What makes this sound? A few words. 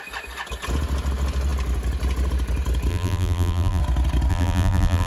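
ATV engine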